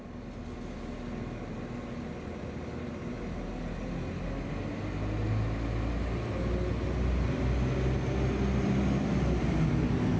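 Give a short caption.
A train going by.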